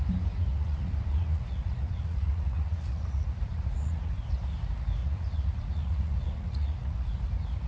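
Outdoor ambience: a steady low rumble with a run of short, falling chirps, about three a second, through the middle.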